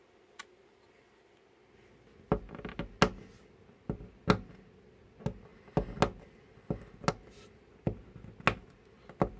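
Plastic LEGO Technic pieces clicking and tapping as they are handled and pressed together: about fifteen sharp clicks at irregular intervals, starting about two and a half seconds in.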